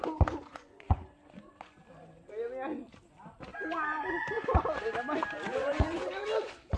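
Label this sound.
voices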